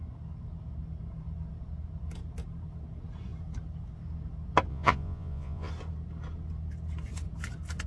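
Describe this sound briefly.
Oracle cards being shuffled and handled on a tabletop.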